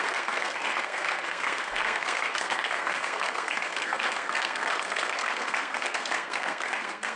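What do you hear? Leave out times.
Audience applauding.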